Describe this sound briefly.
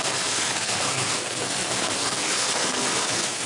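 Plastic sheeting crinkling and rustling irregularly, with sharper crackles now and then.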